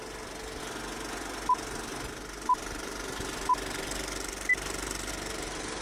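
Countdown beeps: three short, identical pips about a second apart, then a fourth, higher-pitched pip. Underneath runs a steady mechanical rattle and whir, like an old film projector running.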